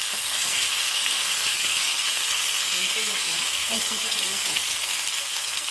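Curry leaves, dried red chillies and mustard seeds sizzling steadily in hot ghee in a small pan: a South Indian tempering frying on the stove.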